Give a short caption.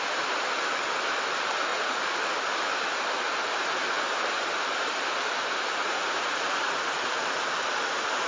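Waterfall and river rapids, water rushing steadily over rocks.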